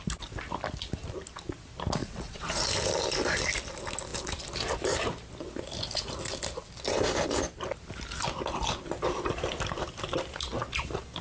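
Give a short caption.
Chewing and biting grilled daechang (beef large intestine): a steady run of crunchy crackles and wet mouth sounds, with several louder stretches of chewing.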